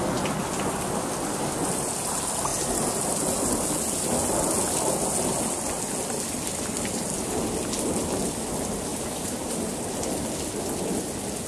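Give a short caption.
Heavy rain pouring steadily, with water running off a roof edge.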